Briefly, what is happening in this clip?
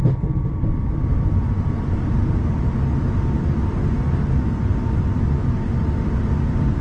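Class 331 electric multiple unit running along the line, heard from the cab: a steady rumble of wheels on track with a faint steady whine above it and the odd light click.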